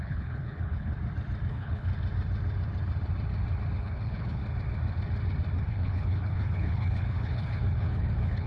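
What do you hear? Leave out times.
GE C36-7i diesel-electric locomotive's 16-cylinder diesel engine working under load as it pulls a freight train away, a steady low drone that grows louder as the locomotive draws near.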